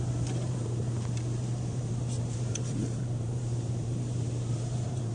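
Steady low hum with a few faint light clicks over it.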